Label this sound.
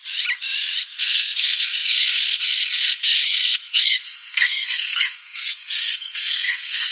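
parrot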